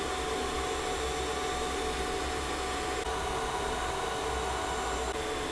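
Creality CR-5 Pro H 3D printer running a PETG print: a steady whir of its fans with faint motor tones that shift a couple of times.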